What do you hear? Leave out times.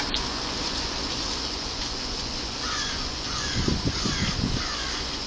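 Steady street noise from passing traffic that slowly fades.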